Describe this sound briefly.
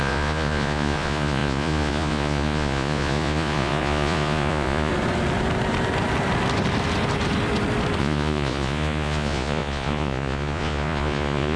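Onboard sound of a historic single-seater racing car's engine under heavy wind and road noise.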